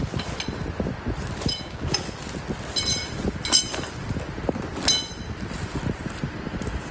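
Metal frame tubes and hooks of a laundry sorter cart knocking and clinking against each other as they are handled in their plastic wrap. Several short ringing clinks, the loudest about three and a half and five seconds in, over a steady rustle of handling.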